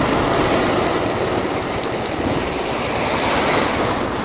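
Steady rushing of wind noise on the microphone and tyre hiss on a wet road from a motorcycle riding in the rain.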